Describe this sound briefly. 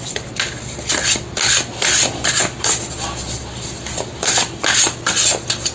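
A tarot deck being shuffled by hand, overhand, the cards flicking and slapping against each other in quick irregular runs with brief pauses between.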